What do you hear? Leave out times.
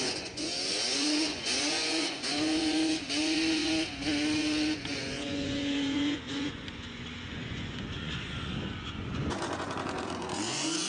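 Yamaha Banshee 350 quad's two-stroke twin engine accelerating hard through the gears, its pitch climbing and dropping at each shift, in two runs.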